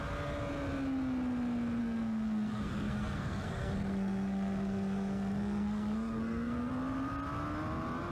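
A 2021 Kawasaki ZX-10R's inline-four engine in second gear, with the throttle nearly closed through a corner. Its note falls over the first few seconds, holds at its lowest for a second or two, then climbs steadily under full throttle on the corner exit.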